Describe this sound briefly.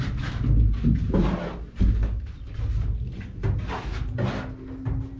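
Sponge float rubbing over wet cement plaster on a ceiling, one short scraping stroke after another.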